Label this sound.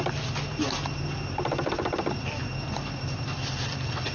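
animal call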